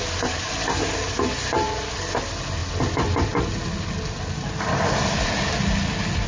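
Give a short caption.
Peas being stirred into sizzling masala in a kadhai.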